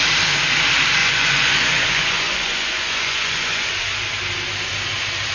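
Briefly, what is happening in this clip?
Beef brisket pieces sizzling steadily in hot oil in a wok as they brown, with garlic, ginger and star anise.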